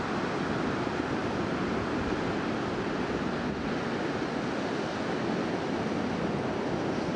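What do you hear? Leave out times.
Ocean surf breaking and washing ashore, a steady rushing.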